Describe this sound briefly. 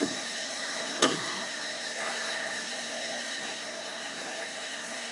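Steady machine hum from the powered-up CNC laser setup.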